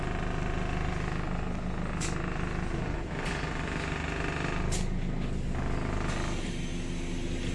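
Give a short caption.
Diesel engine of London bus 36656 running while the bus moves, heard from inside the passenger saloon, with a few short clicks and rattles.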